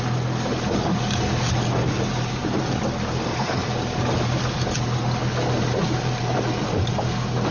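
Boat engine running steadily with a low hum, with a few faint clicks over it.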